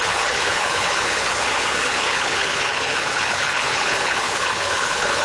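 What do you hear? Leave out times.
A 4x6 horizontal band saw running without cutting, driven by a treadmill DC motor on the treadmill's speed controller turned to a slow speed. The belt, pulleys and blade drive make a steady mechanical running noise.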